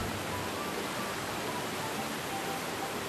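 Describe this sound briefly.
Aluminium pressure cooker venting steam under pressure: a loud, steady hiss from the weight valve as it whistles.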